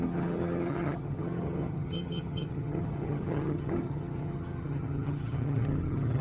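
Yamaha R15's single-cylinder engine running under the rider in city traffic, easing off as the bike slows. About two seconds in, a vehicle horn beeps three times in quick succession.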